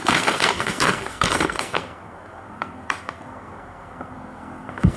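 A folded paper instruction sheet being unfolded by hand, crinkling and rustling in quick crackles for about two seconds, then a few small rustles. A low rumble of handling noise comes near the end.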